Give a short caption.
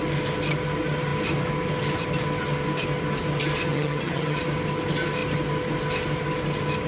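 Old engine lathe running under power, its four-jaw chuck spinning as a tool faces a casting. A steady gear-train hum with held tones, and frequent light ticks over it.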